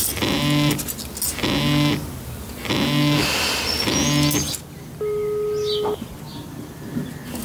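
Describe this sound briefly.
A mobile phone vibrating on a table.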